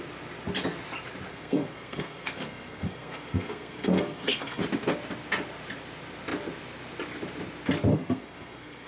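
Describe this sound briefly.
A cat scrabbling in an empty bathtub: claws and paws tapping and skittering on the tub surface, with a small dog toy knocking about.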